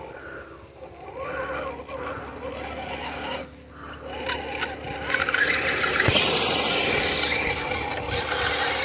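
Electric drive motor of a radio-controlled scale crawler truck whining, rising and falling in pitch as it works a boat trailer in shallow water. About halfway through it gets louder, with a rising whine and the scraping of tyres on wet gravel as the truck pulls the empty trailer out.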